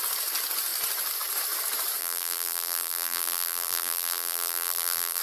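Steady, even hissing noise with a fine crackle, mostly high-pitched and unchanging in level.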